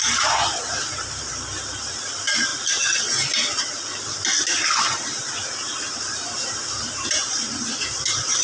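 A spatula scraping and knocking against a metal kadai in irregular strokes as chicken and bell pepper pieces are stirred, with a faint steady sizzle of the food frying underneath.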